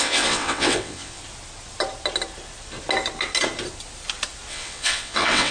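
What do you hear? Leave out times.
Handling noises from hands working wires into a glass mason jar packed with stainless steel scouring pads: scattered clicks and light taps.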